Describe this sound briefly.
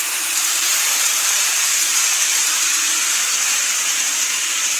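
N-gauge model electric train running on its track: a steady hissing whir of wheels on rail and the small motor.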